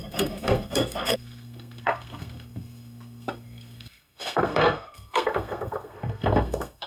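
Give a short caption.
A flat steel chisel blade scraping and prying the bark off a wooden branch in rapid, repeated strokes.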